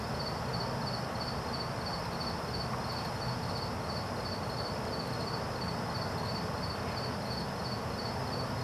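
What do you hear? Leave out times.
Crickets chirping: a steady, evenly repeating train of high-pitched chirps.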